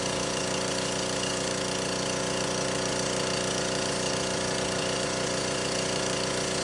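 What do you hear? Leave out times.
Pressure washer running steadily, its motor tone constant under a high hiss of water spray.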